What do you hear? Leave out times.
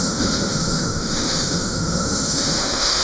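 Riding noise from a Suzuki Grasstracker Big Boy motorcycle: a steady rush of wind hiss over the dashcam microphone with the engine running underneath.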